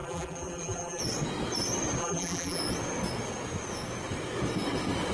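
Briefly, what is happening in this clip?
GO Transit bilevel commuter coaches rolling past close by, wheels clacking over rail joints.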